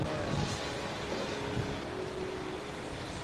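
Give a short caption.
Steady outdoor background rumble and hiss.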